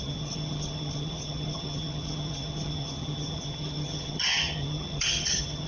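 A metal spoon scraping and clinking against a small frying pan as it scoops chicken filling: one scrape about four seconds in, then two quick clinks a second later, over a faint steady hum.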